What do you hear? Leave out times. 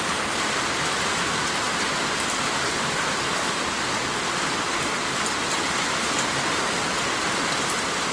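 Steady rain: an even hiss of falling rain with faint scattered drop ticks.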